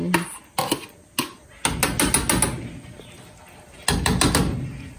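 Kitchen knife tapping and scraping against a plastic plate and the rim of an aluminium pot, knocking chopped green onion into a simmering fish stew. A few single taps come first, then two quick runs of four or five sharp taps, about 2 s in and 4 s in.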